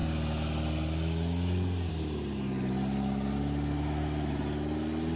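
Engine of a caged rock-crawler truck on big off-road tyres working under load as it climbs a rock ledge. The engine note dips about two seconds in, then climbs slowly and drops again near the end.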